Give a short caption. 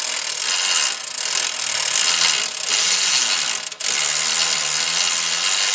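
Electric drill driving the Wood-Mizer LT15 sawmill's hand-crank log winch through a socket adapter, winding in the cable to haul a pine log up the loading ramps.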